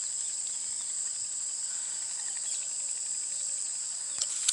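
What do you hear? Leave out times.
Steady high-pitched buzzing of insects.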